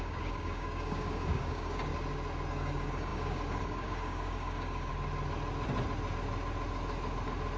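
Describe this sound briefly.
Diesel engine of a side-loading garbage truck driving up the street and past, growing louder as it comes closer.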